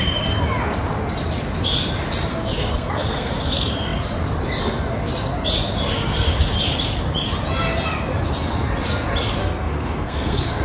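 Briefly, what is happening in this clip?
Many short, high chirping calls, repeating irregularly throughout, over a low steady rumble.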